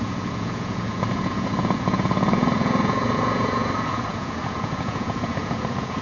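Yamaha Grizzly 550 ATV's single-cylinder engine running at low speed, with a steady pulse. The engine sound swells about one and a half seconds in and eases back a couple of seconds later.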